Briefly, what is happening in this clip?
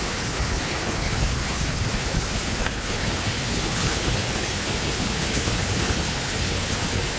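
Wind buffeting the microphone of a camera carried on a moving bicycle. It begins as a steady hiss.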